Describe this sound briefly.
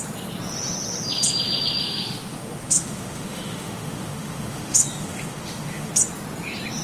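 Bird-like chirps.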